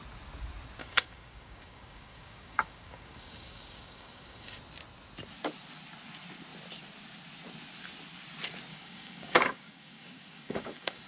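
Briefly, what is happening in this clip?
Scattered light knocks and taps.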